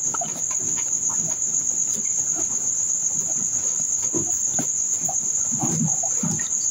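Crickets trilling steadily at a high pitch, faint, with scattered brief faint sounds beneath them.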